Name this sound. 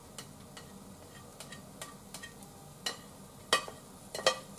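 spatula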